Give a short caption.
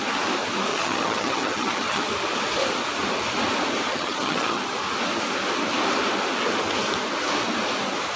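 Steady, even rushing hiss of background noise.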